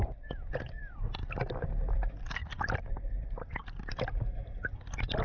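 Sea water gurgling and sloshing around a camera held at and just under the surface, with many sharp bubble pops and clicks.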